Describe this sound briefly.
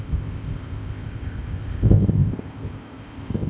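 Wind buffeting the microphone outdoors.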